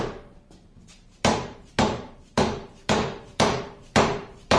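A hammer striking the lathe's cast-iron apron and carriage to knock loose an assembly that has likely never been apart. One blow, a pause of over a second, then seven blows about two a second, each with a short metallic ring.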